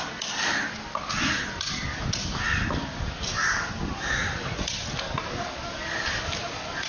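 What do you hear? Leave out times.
A heavy cleaver chopping through a skipjack tuna on a wooden block, making sharp knocks at irregular intervals, several in a row. Birds cawing repeatedly, and a hubbub of background noise, continue throughout.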